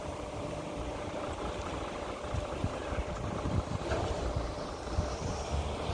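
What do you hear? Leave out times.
Steady low rumble of a truck engine idling, with wind buffeting the microphone.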